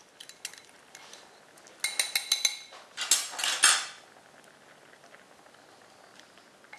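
A spoon clinking and scraping against a glass mixing bowl as a thick sauce is stirred and scraped out, with two quick runs of clinks about one and a half and three seconds in.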